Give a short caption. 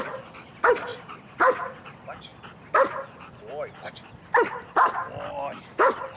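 Large dog barking in runs of short, sharp barks.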